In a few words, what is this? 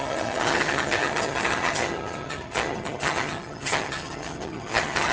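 freight train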